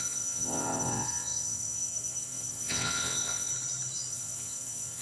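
Steady high-pitched insect drone throughout. A man's voice gives a short falling hum about half a second in. A single sharp clatter comes about two and a half seconds in, as the rusa stag rears against the wire-mesh fence.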